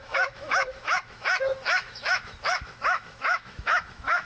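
A dog barking over and over at an even pace, about two and a half barks a second, each bark rising and falling in pitch; the barking stops shortly before the end.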